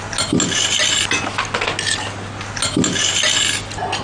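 Cutlery clinking and scraping against plates during a meal, with clusters of sharper knocks about half a second in and again around three seconds in.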